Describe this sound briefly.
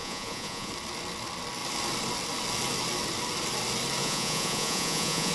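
Homemade electric model V8's DC motor and internal flywheel running with a steady hum.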